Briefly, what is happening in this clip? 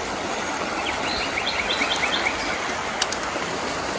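Small river rushing steadily over gravel shallows, with songbirds singing short rapid trills over the water noise. A few sharp clicks come in the later part.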